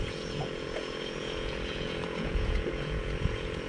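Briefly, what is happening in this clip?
Steady low motor hum, even in pitch throughout.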